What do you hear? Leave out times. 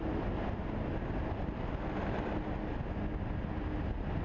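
Snowmobile engine running steadily over a dense rumble as the sled travels along the trail.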